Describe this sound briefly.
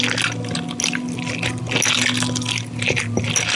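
Hands kneading and squeezing glue-and-borax slime, working silver acrylic paint into it: wet squishing with many sharp, sticky clicks and pops.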